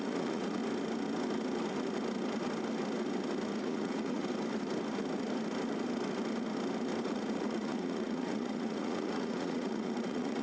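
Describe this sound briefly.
Steady, even hum and rush of an airliner's cockpit on final approach: engine and airflow noise heard from inside the flight deck.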